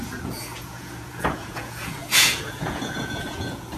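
Steady low electric hum of aquarium equipment, with a few sharp knocks and a short loud rustle about two and a half seconds in from the camera being handled.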